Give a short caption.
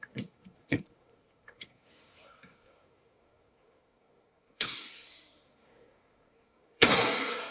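Small tool clicks and taps.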